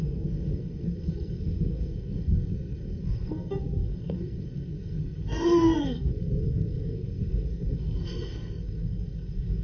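Thunder rumbling low and continuously from a thunderstorm. About five and a half seconds in comes a brief human vocal sound whose pitch bends down and back up, like a gasp.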